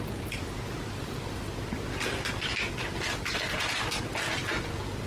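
A string of soft, sharp clicks and crackles over quiet room tone, starting about two seconds in, from handling and eating a gummy jelly sweet from its plastic packet. A short low thump comes near the end.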